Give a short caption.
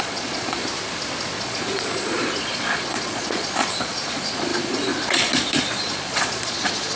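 A small 4x4's engine running steadily.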